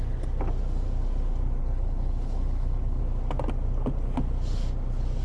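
Steady low hum of a car idling, heard from inside the cabin, with a few light clicks about three to four seconds in.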